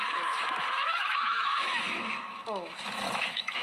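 Loud, harsh, hissing noise from a horror film soundtrack for the first two and a half seconds. Then a voice gives a short "oh" that falls in pitch.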